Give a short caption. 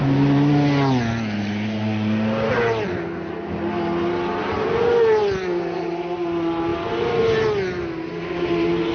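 Racing superbike engines running hard around the circuit, their pitch climbing and dropping over and over with gear changes and throttle lifts.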